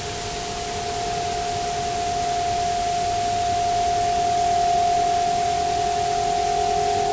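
104-inch Aeolian wind harp sounding in the wind: two steady, pure, drone-like tones held together, the higher one swelling louder around the middle and easing back a little near the end.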